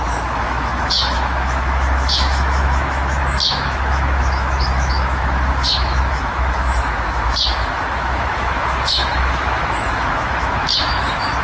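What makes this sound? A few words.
tree sparrow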